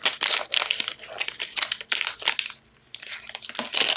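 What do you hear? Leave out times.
Plastic wrapper of a basketball card pack crinkling and tearing as it is ripped open by hand. The crackling comes in irregular runs.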